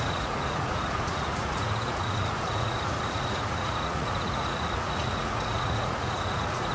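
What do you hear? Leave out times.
Steady rain falling.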